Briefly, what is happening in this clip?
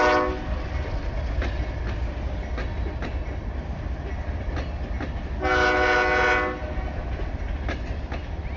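Freight locomotive horn sounding two long blasts, a short one and a long one: the standard grade-crossing warning signal. Underneath it the freight cars of a CSX train rumble and clickety-clack past steadily.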